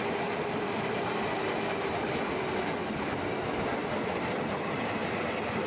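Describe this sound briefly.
Electric commuter trains passing at trackside, starting with a JR 205 series set: wheels clattering and rumbling over the rails with a faint steady motor whine.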